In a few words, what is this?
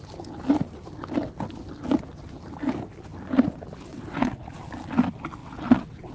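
zebra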